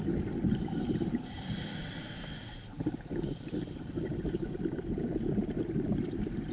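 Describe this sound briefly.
Scuba diver breathing through a regulator underwater.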